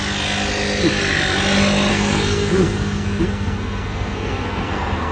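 Road traffic: a motor vehicle driving past, its noise swelling to a peak about one and a half seconds in and then fading, over a steady low engine hum.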